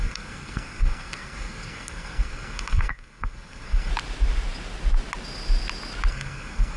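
Footsteps on a rocky trail, heard as irregular sharp clicks and dull low thumps through a moving, body-held camera. A cluster of louder knocks comes about two and a half seconds in, followed by a brief dropout.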